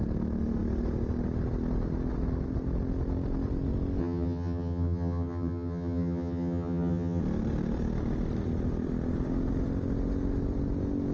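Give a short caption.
Racing kart engine running hard on track, its pitch climbing on the straights and dropping as it slows for corners, several times over, with a constant low rush of wind and road noise.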